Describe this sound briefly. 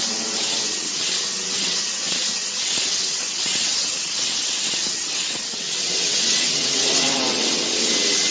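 Electric angle grinder with an abrasive disc running against a steel machete blade, a steady high hiss of grinding with a thin motor whine under it.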